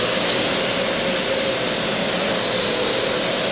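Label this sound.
quadcopter drone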